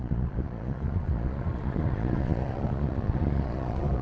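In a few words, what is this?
wind noise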